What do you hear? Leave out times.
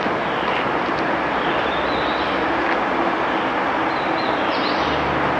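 Steady outdoor background noise of a wooded track.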